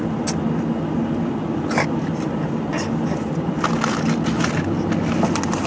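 Someone nibbling and chewing a small piece of chocolate candy, with a few scattered short crunchy clicks, over the steady hum of a car's cabin.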